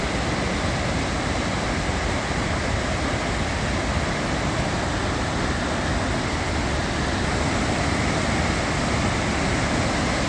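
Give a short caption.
River rapids.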